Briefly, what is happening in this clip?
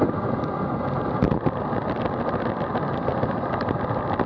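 Steady wind and road noise on a bicycle-mounted action camera: wind rushing over the microphone and tyres running on tarmac, with scattered knocks from bumps in the road.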